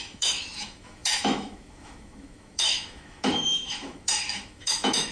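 A metal utensil clinking and scraping against a plate and the small frying pan as finely diced vegetables (peppers first) are pushed off the plate into the pan. It makes about eight short, sharp clinks and scrapes at irregular intervals.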